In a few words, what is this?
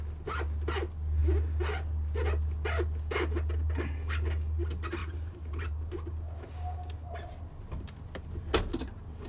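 screwdriver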